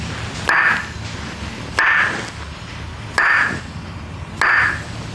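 Wooden mallet striking a wooden massage rod held against the back of the shoulder: four sharp knocks about a second and a quarter apart, each with a brief ringing tone.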